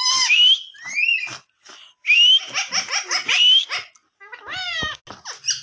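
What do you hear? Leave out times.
Indian ringneck parakeets calling repeatedly: a string of short, loud, shrill calls, most of them rising in pitch.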